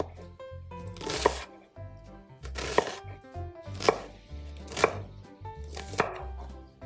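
Kitchen knife chopping onion on a bamboo cutting board: about five sharp knocks of the blade on the board, roughly a second apart.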